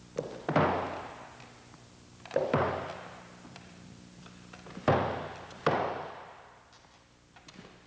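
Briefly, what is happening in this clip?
High-heeled shoes stepping slowly on a hardwood floor.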